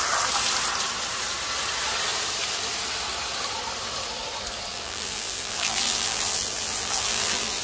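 Garden hose spray nozzle spraying water over a metal fish-cleaning table and a blue catfish carcass: a steady hissing spray.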